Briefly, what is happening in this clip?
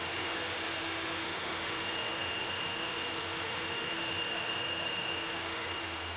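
Three power tools working oak one after another: a band saw cutting.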